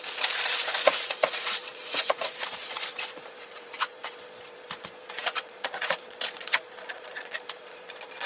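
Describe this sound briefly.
Printer packaging being handled: cardboard box and foam packing knocked and rubbed and plastic wrap crinkling.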